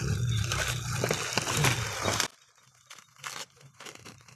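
Plastic packaging crinkling and rustling as it is handled, loud and noisy for about two and a half seconds, then cutting off abruptly to faint scattered crinkles and clicks.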